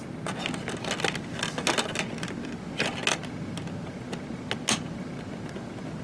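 Plastic multi-disc DVD case and its discs handled by hand: a run of small clicks and rustles, then one sharp plastic click, the loudest sound, a little later.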